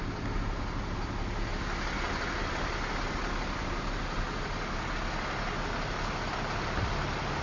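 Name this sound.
tow truck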